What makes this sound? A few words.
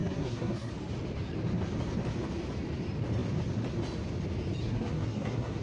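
freight train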